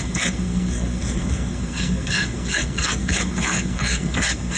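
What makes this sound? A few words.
paintbrush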